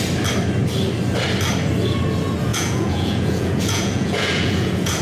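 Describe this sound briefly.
A barbell loaded to about 280 lb with bumper plates touching down on the gym floor between deadlift reps.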